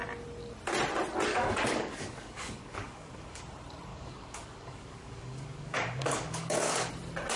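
Muffled, indistinct voices coming from another floor of the house, with a few knocks and bumps.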